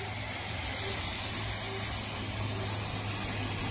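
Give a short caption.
Oxy-fuel cutting torch hissing steadily as it cuts into the steel pin boss of a JCB 3DX backhoe bucket, throwing sparks, to remove the worn pin bush.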